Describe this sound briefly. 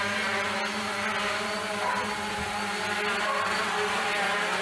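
Small quadcopter's four motors and propellers buzzing steadily as it hovers just above the ground.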